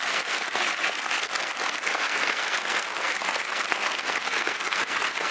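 Large stadium crowd applauding, a dense steady patter of many hands clapping.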